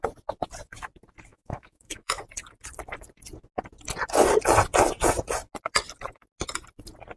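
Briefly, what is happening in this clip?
Close-miked slurping of spicy instant noodles.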